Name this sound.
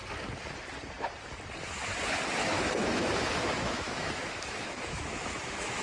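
sea waves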